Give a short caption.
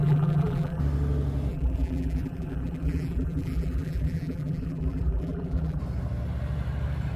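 Diesel engine of a small crawler bulldozer running under load as it pushes red earth.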